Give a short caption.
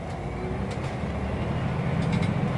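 Inside a Scania L94UB city bus under way: its diesel engine and ZF automatic gearbox running.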